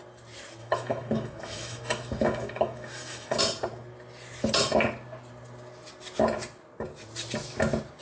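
Kitchen knife cutting pieces off a raw potato held in the hand, the pieces clinking as they drop into a stainless steel pot. An irregular string of sharp clicks and knocks, loudest about three and a half and four and a half seconds in.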